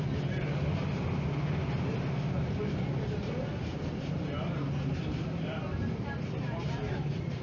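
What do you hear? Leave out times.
Tatsa Puma D12F city bus with a front-mounted six-cylinder diesel engine and a manual gearbox.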